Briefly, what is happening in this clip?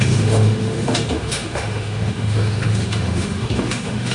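Utensils clinking and scraping against dishes while eating, in scattered short clicks and knocks over a steady low hum.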